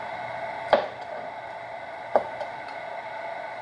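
A kitchen knife knocking twice on a cutting board while cutting boiled beef tendon, with a few fainter ticks of the blade, over a steady background hum.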